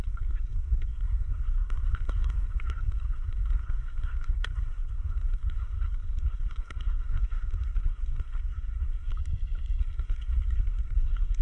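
Muffled underwater sound picked up through a GoPro Hero 4's waterproof housing: a steady low rumble of water moving against the case, with scattered faint clicks and crackles.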